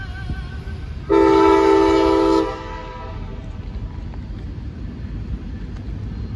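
CSX diesel locomotive horn sounding one steady multi-tone blast of about a second and a half, about one and a half seconds in, over the low rumble of the moving train.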